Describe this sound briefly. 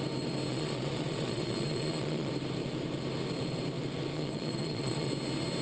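Jet engine and airflow noise inside the cockpit of a TA-4J Skyhawk in flight, its Pratt & Whitney J52 turbojet running at a constant power setting. A dense, even rumble with a thin, steady high whine over it, unchanging throughout.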